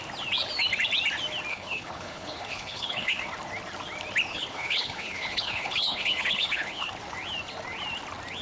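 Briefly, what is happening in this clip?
Many songbirds chirping and twittering in quick, overlapping high-pitched calls, over a faint trickle of running water.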